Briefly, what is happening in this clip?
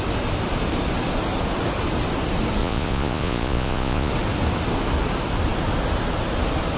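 Steady, unbroken rush of Bahuti waterfall plunging down the cliff, its spray filling the air.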